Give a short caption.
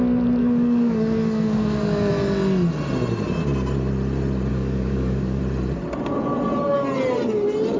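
Yamaha YZF-R6 inline-four engine, picked up close from the front of the bike. It holds a steady note.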